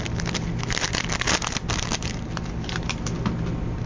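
Foil wrapper of a Magic: The Gathering 2012 Core Set booster pack crinkling and crackling as the pack is opened, dense at first and thinning out after about two seconds, over a steady low hum.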